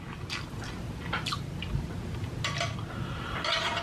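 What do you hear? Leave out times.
Eating utensils clicking and knocking against a dish at irregular moments, with chewing in between.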